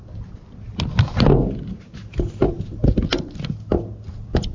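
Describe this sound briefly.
Close handling noise of gear: a run of clicks, knocks and rustles.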